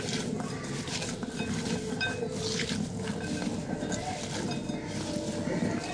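A hand mixing raw potato sticks in a glass bowl: faint, irregular rustling of the potato pieces, with a few light clinks against the glass.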